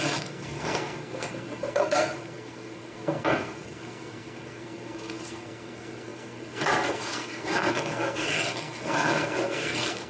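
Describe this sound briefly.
Spatula scraping and stirring a thickening, simmering sauce in an aluminium frying pan, in repeated strokes that come in spells, with a few sharp knocks of utensil on pan.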